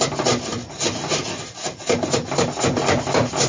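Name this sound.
hand tool on wood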